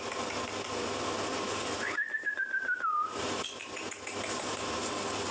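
A person whistling one short note, held for just over a second. It rises quickly, wavers as it slides slightly downward, and drops at the end.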